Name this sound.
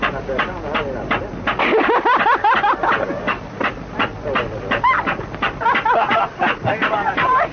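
voice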